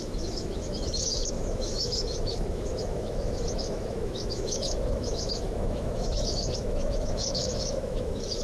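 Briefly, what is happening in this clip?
Swallows twittering in quick clusters of chirps throughout, over the wind moaning through the open doors and sagging window frames of an old wooden shack, a steady eerie undertone that swells and eases.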